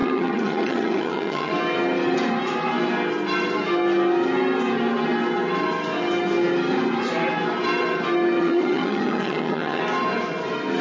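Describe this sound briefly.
Change ringing on a ring of ten church bells cast by C. & G. Mears at the Whitechapel Foundry in 1849, the bells striking one after another in a steady, unbroken stream.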